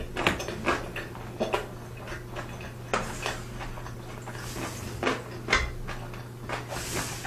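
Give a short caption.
Close-miked eating of kimbap and ramyeon noodles: wet chewing and many small clicks of chopsticks and a metal spoon against dishes.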